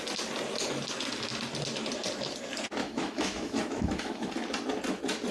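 Small 00 gauge model wagons clicking over rail joints and points as a Hornby Ruston shunter pushes them along the track: rapid, irregular clicks over a steady hum.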